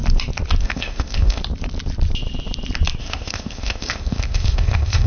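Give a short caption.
Dense, irregular crackling and clicking over a low rumble, an abstract horror sound-design texture.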